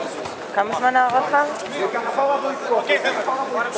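Men's voices talking, with several people chatting at once; one voice stands out clearly about a second in.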